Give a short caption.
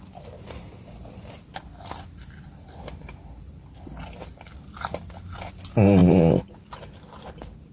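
Close-up chewing of a toasted sandwich: wet mouth clicks and crunching as it is bitten and chewed.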